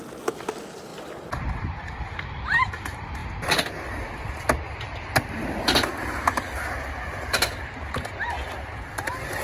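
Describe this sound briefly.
Skateboard wheels rolling over concrete, with the deck and tail clacking against the ground in sharp knocks.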